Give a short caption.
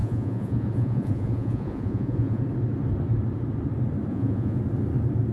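Steady low engine and road rumble heard from inside a car's cabin while driving.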